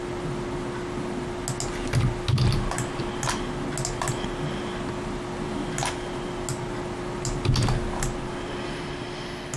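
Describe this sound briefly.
Computer mouse buttons and keyboard keys clicking irregularly.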